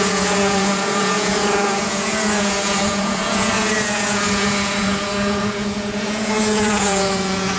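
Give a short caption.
A pack of Rotax Max Junior karts' single-cylinder 125 cc two-stroke engines at racing revs, their pitch rising and falling as they work through the corners.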